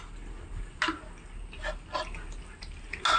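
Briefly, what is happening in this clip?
Several cats eating rice off a plastic plate: scattered clicks and short wet chewing and smacking sounds.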